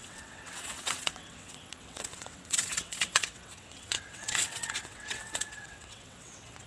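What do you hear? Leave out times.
Dry leaves, twigs and brush crackling and rustling in irregular bursts as branches are pulled and shifted by hand.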